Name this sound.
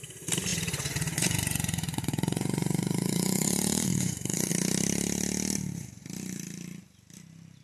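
dirt bike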